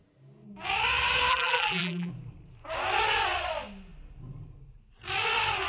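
Elephants trumpeting: three long calls, each about a second long, rising and then falling in pitch.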